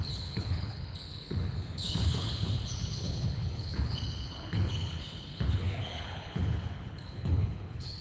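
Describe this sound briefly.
A basketball bouncing on a hardwood gym floor with repeated thuds, mixed with short high squeaks of sneakers on the court, echoing in a large gym.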